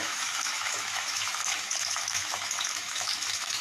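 Chopped onion sizzling and crackling in hot oil in an aluminium karahi, stirred with a slotted wooden spatula that gives short clicks and scrapes against the pan. The onion is being fried toward light brown.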